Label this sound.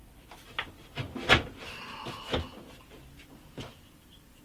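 workbench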